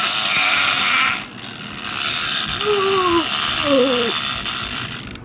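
Plastic wind-up bunny toy's clockwork mechanism whirring and rattling, in two stretches with a short break about one and a half seconds in.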